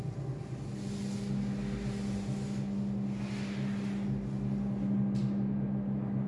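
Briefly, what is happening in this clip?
Steady low mechanical hum of machinery running, made of several steady low tones over a rumble.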